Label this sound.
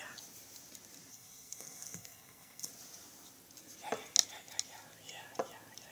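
handling noise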